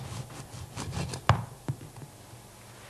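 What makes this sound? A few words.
bread knife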